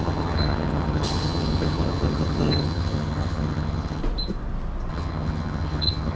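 City bus idling at the stop with its engine running steadily. A sharp air hiss comes about a second in, and short high beeps sound every second or two as boarding passengers tap cards on the fare reader.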